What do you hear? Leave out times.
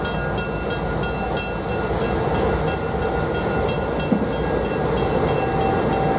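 A pair of MLW FPA diesel cab units pulling a passenger train away, the engines' rumble growing steadily louder as the train comes closer.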